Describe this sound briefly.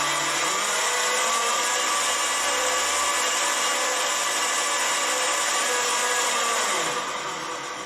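Mini lathe with a brushless DC motor running under power, a loud, steady whirr of motor and gear train.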